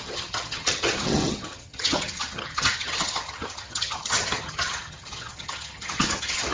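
Plastic candy-bar wrapper crinkling and tearing as it is opened, in short irregular rustles.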